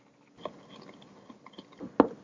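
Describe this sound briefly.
Whisk stirring flour into a thin batter in a ceramic bowl.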